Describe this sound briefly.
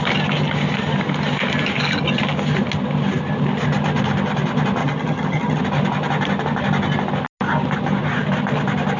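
Colored pencil scratching on paper as a page is shaded in, with scattered small ticks and a steady low hum underneath.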